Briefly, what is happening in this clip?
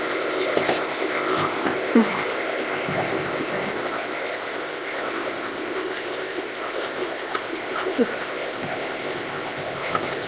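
Stream water flowing steadily over stones, with a few faint clicks.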